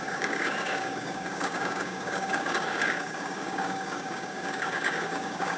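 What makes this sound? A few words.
drill press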